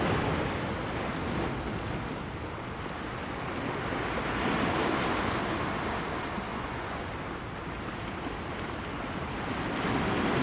坡頭村, Xinfeng Township - Waves
at the seaside, Waves, High tide time
Zoom H2n MS+XY
Hsinchu County, Taiwan, 21 September 2017, 10:46